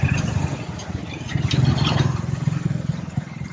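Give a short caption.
Chips deep-frying in a large iron kadai of hot oil, with the oil sizzling over a low steady rumble, while a long perforated metal skimmer scrapes through the pan.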